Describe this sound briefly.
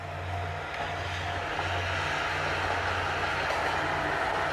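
Two-car JR KiHa 40 series diesel railcar passing close by: a low, pulsing diesel engine throb with the rushing rumble of the wheels on the rails.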